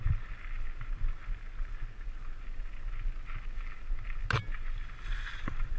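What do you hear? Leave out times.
Wind buffeting the microphone of a camera on a moving mountain bike, with the tyres on a dirt singletrack.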